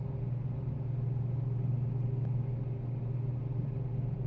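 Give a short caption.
Larsen hydraulic elevator heard from inside the cab while travelling: a steady low hum.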